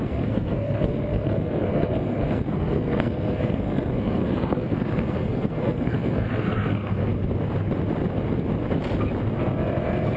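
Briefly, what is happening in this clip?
Steady roar of wind and tyre noise picked up by a camera mounted low on the front of a car driven hard on a winding road.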